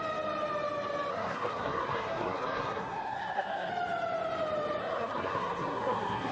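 Siren sounding one long tone that slowly winds down in pitch, over a background hiss.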